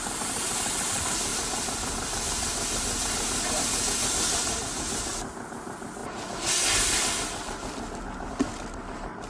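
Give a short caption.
A rush of grain and chaff streaming through the air.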